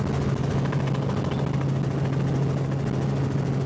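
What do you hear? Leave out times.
Helicopter engine and rotors heard from inside the cabin in flight: a steady drone with a strong low hum.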